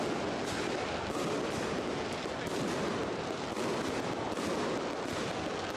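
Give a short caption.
Football stadium crowd noise with a dense, continuous crackle of firecrackers.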